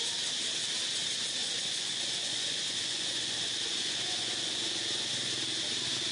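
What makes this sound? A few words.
insects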